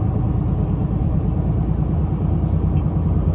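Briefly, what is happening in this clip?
City bus's engine running and its road noise heard from inside the cabin as it drives along.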